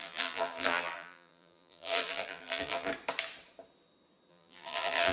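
Chef's knife slicing celery stalks on a cutting board: quick runs of crisp chopping strokes, in three bursts with short pauses between.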